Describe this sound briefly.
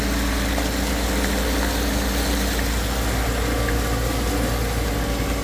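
Engine of a compact loader running steadily as it drives through shallow water, the tyres sloshing. A steady low drone carries a fainter whine that wavers in pitch.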